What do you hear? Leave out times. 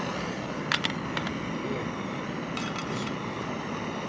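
Jetboil gas stove being lit: small clicks as the burner is handled.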